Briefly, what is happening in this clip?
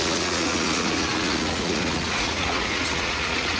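Heavy vehicle passing close on a wet, muddy road.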